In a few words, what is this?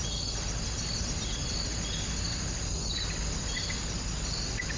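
cricket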